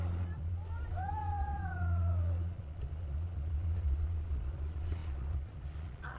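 Jeep engine rumbling at low road speed, heard from on board. A person's long drawn-out call, rising then falling in pitch, comes about a second in.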